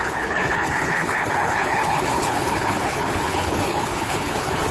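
Tinplate toy electric trains running on three-rail track, a steady rumble and clatter of wheels on the metal rails.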